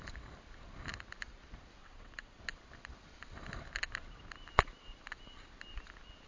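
Wind buffeting the camera microphone in a low rumble, with scattered knocks and rustles from the camera as the walker moves; one sharp click about four seconds in.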